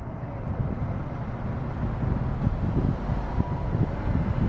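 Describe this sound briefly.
Street traffic: a steady low rumble of vehicles on the road.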